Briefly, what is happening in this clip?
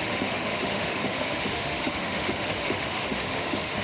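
Rain falling steadily on a car's roof and windscreen, heard from inside the cabin, with the car's engine running low and even beneath it.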